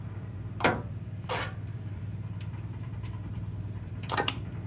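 Drops of goose roasting juices dripping into liquid: one about a second in, another soon after, and a quick few near the end, over a steady low hum.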